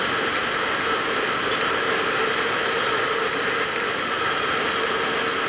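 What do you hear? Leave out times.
Steady engine drone under a rush of wind and road noise, recorded from a moving vehicle.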